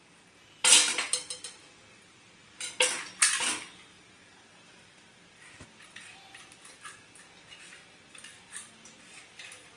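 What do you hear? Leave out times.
Stainless steel idiyappam steamer plates and press clinking against each other.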